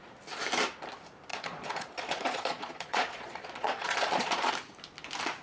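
Small cardboard box of a Japanese snack kit being torn open by hand: irregular scratchy tearing and rustling, with a few sharper cracks of the card.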